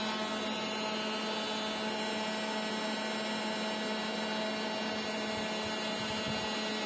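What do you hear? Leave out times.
Steady whir and electrical hum of a LiFePO4 power bank's built-in 1200 W inverter and its cooling fan running under a heavy load of about 100 A (roughly 1.2 kW), with a constant low hum tone underneath.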